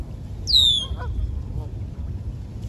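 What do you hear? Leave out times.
Canada geese calling from the water.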